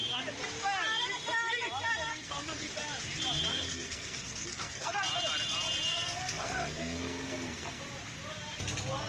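Raised voices shouting and yelling in a street scuffle, with road traffic going by.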